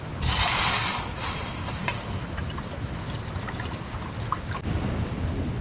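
Plastic soft-drink bottle twisted open: a sharp hiss of escaping gas about half a second in, then a few seconds of fizzing with small crackles and clicks that cuts off suddenly near the end.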